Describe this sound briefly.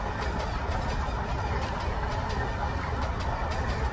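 Maharajas' Express passenger coaches rolling along the track, a steady low rumble with scattered sharp clicks from the wheels and rails.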